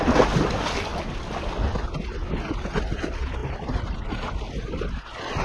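Wind buffeting the microphone over choppy water slapping against a small flat-bottom boat's hull, with the outboard motor off.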